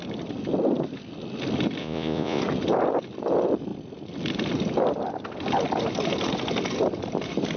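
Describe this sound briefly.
Downhill mountain bike rolling fast over a dirt trail: tyres running over dirt and loose stones, the bike rattling over bumps in irregular knocks, and wind on the microphone.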